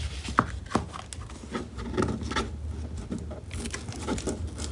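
A used paper coffee filter being torn by hand around a small lid: soft scratchy ripping and rustling of the thin paper, with a few light ticks in the first second and a brief hissy tear near the end.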